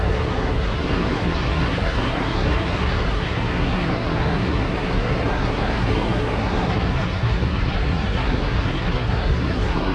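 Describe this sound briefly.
Ocean surf washing onto a beach in a steady rush, with wind rumbling on the microphone.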